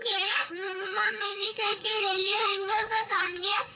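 A young boy singing in a high voice, holding a near-level pitch through a run of syllables.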